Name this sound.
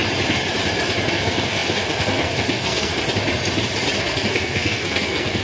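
passenger train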